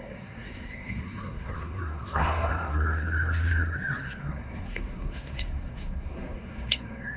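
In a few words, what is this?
crow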